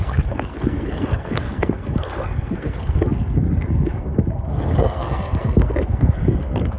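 Wind rumbling on the microphone, with water lapping and splashing in small irregular slaps against a belly boat (float tube).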